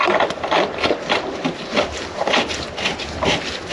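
A steel through-bolt with its washer being worked into its hole in the floor and hull timbers, giving a run of short knocks and scrapes about three a second, the loudest just after the start.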